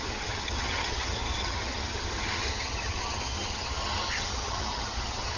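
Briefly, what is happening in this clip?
Steady hiss from the standing steam locomotive 230.516, with a low wind rumble on the microphone underneath.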